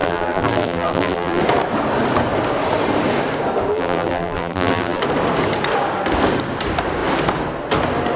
R. Luís de Camões, Rio de Janeiro, Brazil - Centro Municipal de Artes Hélio Oiticica
Festival Multiplicidade - Chegada ao Happening.
Rio de Janeiro, Brasil